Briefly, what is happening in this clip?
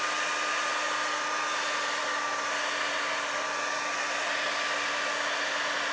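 Handheld Revlon hair dryer running steadily, blowing air onto wet acrylic paint: a constant rush of air with a steady hum and whine.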